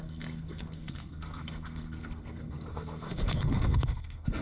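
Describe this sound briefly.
German Shepherd panting rapidly, heard up close through a GoPro strapped to a harness on its back.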